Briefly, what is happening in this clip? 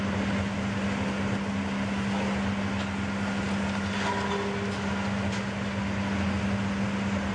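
Long-reach demolition excavator's diesel engine running steadily with a constant low hum, with a faint knock now and then.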